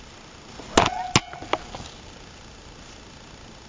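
Two sharp taps about a second in, less than half a second apart, with a faint brief squeak between them.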